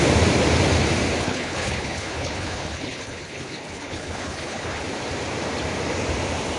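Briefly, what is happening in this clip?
Small waves breaking and washing up a sandy beach.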